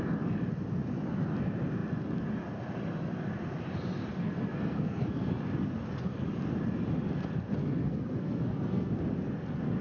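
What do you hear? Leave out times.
Steady low rumble of the Soyuz rocket's rail transporter train rolling slowly along the track, with a faint thin high squeal above it.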